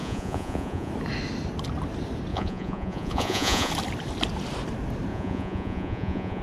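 Steady wind noise on the microphone over rushing river water, with a short louder burst of noise about three and a half seconds in and a sharp click just after it.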